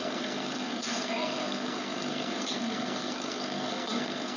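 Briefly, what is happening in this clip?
Steady splashing and trickling of water circulated by an aquarium filter, with a low hum. About nine sharp taps or clicks are scattered through it.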